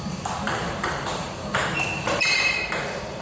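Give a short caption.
Table tennis ball knocking between rackets and table during a rally: a string of sharp, irregularly spaced clicks and pings.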